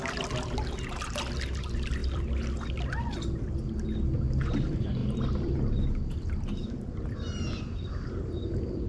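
Water lapping and trickling against the hull of a bass boat, over a steady low rumble. From about three and a half seconds in, faint short high chirps repeat about twice a second, with a longer chirping call near the end.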